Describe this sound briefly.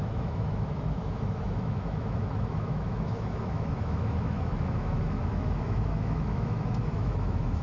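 Scania DC09 five-cylinder diesel of a Scania K250UB midibus running, heard from inside the passenger cabin as a steady low drone.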